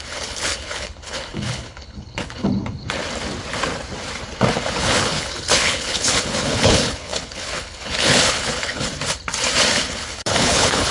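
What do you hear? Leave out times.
Palm fronds rustling and crackling in irregular bursts as they are handled and laid into a palm-leaf thatch.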